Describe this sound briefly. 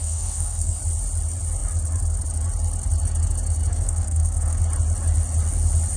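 Diesel locomotives approaching at the head of a freight train: four EMD SD40-2s with their two-stroke V16 engines, heard as a low, steady engine rumble that grows slowly louder, under a steady high hiss.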